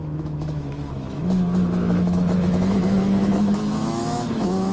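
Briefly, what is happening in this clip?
Motorcycle engines ridden hard on the road.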